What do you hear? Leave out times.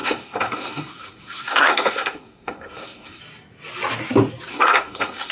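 Paper and cardboard being handled on a cutting mat.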